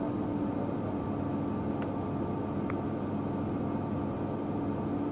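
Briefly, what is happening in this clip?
A steady mechanical hum with hiss, unchanging throughout.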